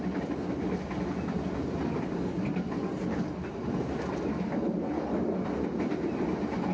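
Commuterline Dhoho passenger train running along the track, heard from the rear of the last coach: a steady sound of wheels on the rails with faint irregular clicks.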